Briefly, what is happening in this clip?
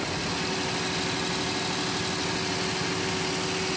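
Heat-exchanger-cooled Cummins diesel engine of a 750 kVA Powerica generator set running steadily at constant speed, loud and even with a steady hum.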